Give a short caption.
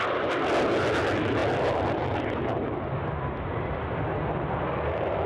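Single-engine KAI T-50B Golden Eagle jet, its F404 turbofan giving a loud, continuous rush and rumble as it flies its display.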